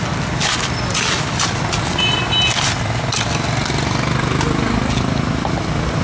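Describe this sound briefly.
Steady low rumble of street traffic with scattered sharp clinks and knocks as crushed ice is scooped from a cooler box into plastic cups.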